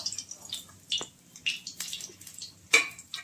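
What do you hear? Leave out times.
Metal spatula scraping and clicking against a metal kadai and a steel plate as fried fish are lifted out of the oil, in a run of short, uneven knocks and scrapes.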